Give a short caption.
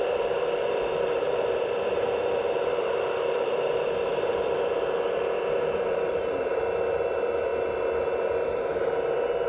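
Scale radio-controlled construction machine's hydraulic pump and electric motors running with a steady whine.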